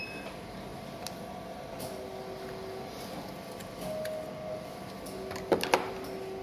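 Lab items being handled on a table: a micropipette and a plastic reagent bottle, with two sharp knocks close together about five and a half seconds in as the bottle is picked up. A few faint held tones sit in the background.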